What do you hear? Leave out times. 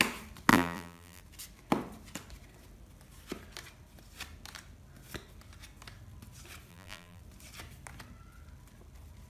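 Tarot cards being dealt one at a time from the hand onto piles on a cloth-covered table: an irregular string of sharp card snaps and taps.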